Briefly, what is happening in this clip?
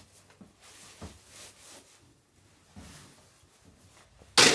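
Chicken feed scooped from a bin with a cut-down plastic jug.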